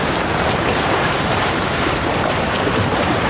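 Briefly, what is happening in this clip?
Flood water from the river washing and lapping over a submerged walkway, with wind buffeting the microphone.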